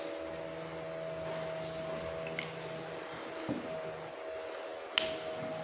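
Steady background hum with faint sounds of a marker being drawn on a whiteboard, and a single sharp click near the end.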